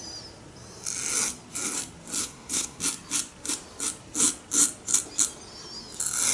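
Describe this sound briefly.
Merkur Futur adjustable double-edge safety razor cutting lathered beard stubble, a crisp rasp on each short stroke.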